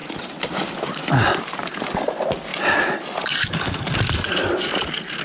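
Rustling of brush and dry leaves with scattered twig snaps and clicks, irregular and close by; one louder swish about a second in.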